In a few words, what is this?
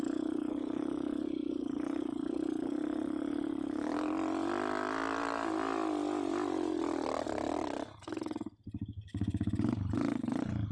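motorcycle engine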